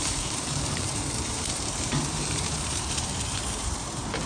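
Chicken and brisket sizzling on the grate of a wood-fired grill, a steady hiss. Metal tongs click against the meat and grate a few times, sharpest about one and a half seconds in.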